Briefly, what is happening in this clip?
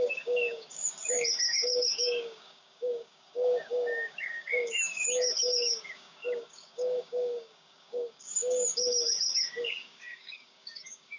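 Songbirds singing.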